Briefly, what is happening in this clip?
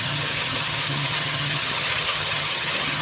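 Keema (minced meat) sizzling faintly in a non-stick wok, over a low steady hum.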